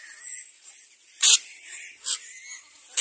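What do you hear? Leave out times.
Little black cormorant chicks begging at the nest. A loud hissing squawk opens.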